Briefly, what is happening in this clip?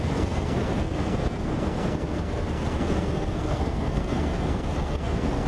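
Kawasaki Ninja parallel-twin sportbike riding at road speed, heard from a helmet camera, with loud wind rush over the microphone covering much of the engine.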